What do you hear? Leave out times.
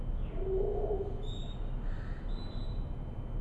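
Howler monkeys calling in the distance.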